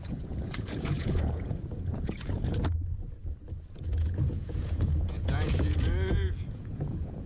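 Strong wind buffeting the microphone of a kayak-mounted camera, a heavy low rumble with scattered knocks. There is a short wordless voice sound about five and a half seconds in, and the wind gets louder near the end.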